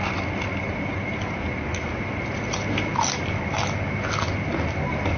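Crisp purple chip bitten and chewed close to the microphone: about four sharp crunches starting about two and a half seconds in.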